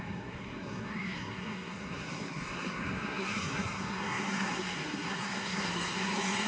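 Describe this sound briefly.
Radio-controlled model Short Sunderland flying boat in flight, its four propeller engines running with a steady hum that grows louder as the plane comes closer.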